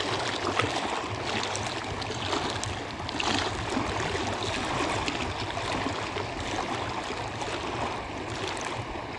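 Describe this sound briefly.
Small waves on a choppy reservoir lapping and splashing at the bank.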